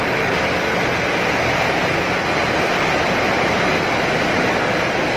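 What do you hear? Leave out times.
Corn puff twin-screw extrusion line running.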